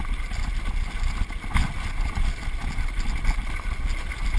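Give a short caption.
Wind buffeting the microphone over the rumble and rattle of a mountain bike riding fast down a rough, rocky dirt trail, with small knocks from the bike over bumps throughout.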